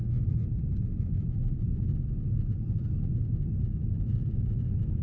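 Jet airliner cabin noise in the climb after takeoff: a steady low rumble of the engines and airflow heard from inside the passenger cabin.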